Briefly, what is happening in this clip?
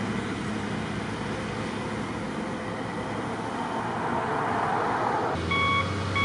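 Diesel engines of heavy snow-clearing loaders and trucks running.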